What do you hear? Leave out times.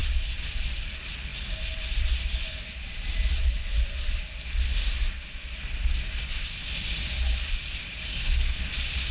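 Wind buffeting a helmet-mounted GoPro Hero4 during a fast ski descent, a gusting low rumble under a steady hiss of skis running on the snow.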